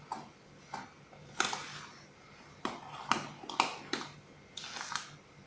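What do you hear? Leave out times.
Metal spoon stirring thick, grainy semolina batter in a glass bowl: a run of short scraping strokes with sharper clicks of the spoon against the bowl.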